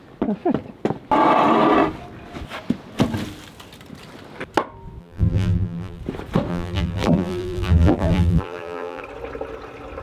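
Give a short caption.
Timber being handled and stacked: a string of sharp wooden knocks and clatter, with stretches of scraping noise between them.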